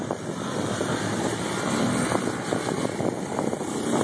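A sport quad (ATV) engine running as the quad rides toward the microphone, growing louder over the first couple of seconds, with wind on the microphone.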